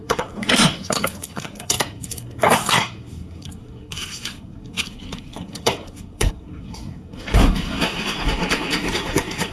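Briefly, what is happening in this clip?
A metal spoon clinking and tapping against a clear plastic food processor bowl as miso is knocked off it, with utensils clattering on a wooden counter.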